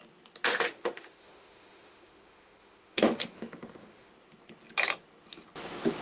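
Several separate sharp metal clinks and knocks from a steel gear puller and the drill's bearing assembly being handled on a wooden bench. About five and a half seconds in, a steady hiss takes over.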